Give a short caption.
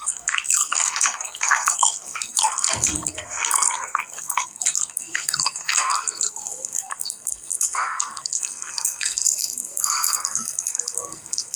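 Close-up wet eating sounds: fingers squishing and mixing rice with mutton curry, and chewing, as a dense run of irregular wet clicks and smacks.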